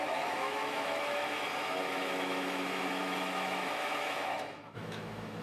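Small benchtop metal lathe running with a steady motor whine while the tool cuts a small chamfer on the end of a brass bar. The motor is switched off about five seconds in, and the sound drops sharply.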